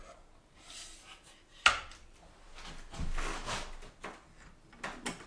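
A single sharp knock about one and a half seconds in, then clinking and rattling of steel drill bits being handled in a wooden case, with a few small clicks near the end.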